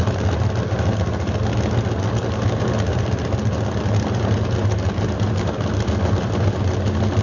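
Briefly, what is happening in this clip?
Two supercharged nitro-burning nostalgia funny car engines idling together at the starting line, a loud, steady low rumble.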